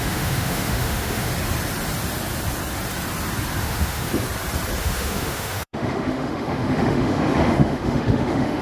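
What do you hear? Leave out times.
Heavy rainstorm.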